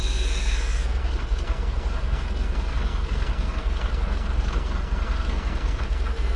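Forklift engine running steadily with a heavy low note while the forklift tilts the fuel tank forward to drain rinse water. A brief hiss sounds at the start and stops about half a second in.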